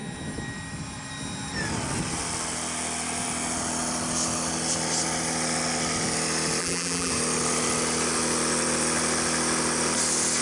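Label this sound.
motor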